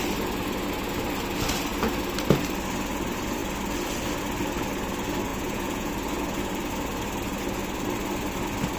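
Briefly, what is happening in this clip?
Steady mechanical hum in the background.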